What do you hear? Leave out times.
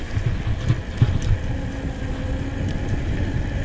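Wind rushing over the microphone of a bicycle riding fast on an electric bicycle at full throttle.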